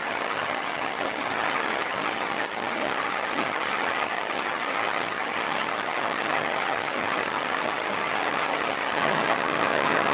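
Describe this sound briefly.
Rotary bottle-labelling machine and its conveyor running at full production speed: a steady mechanical din with a rapid, continuous clatter of bottles and moving parts.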